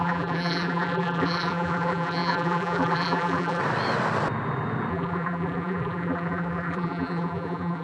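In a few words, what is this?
cargo ship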